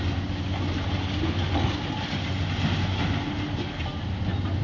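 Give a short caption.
Komatsu hydraulic excavator's diesel engine running steadily as it tears into a brick and concrete building, with rubble crashing and clattering down throughout. Several louder crashes stand out.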